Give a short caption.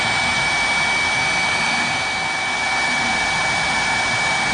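Mini CNC machine's spindle running steadily at high speed, a loud high-pitched whine, as a 0.5 mm two-flute end mill engraves copper sheet.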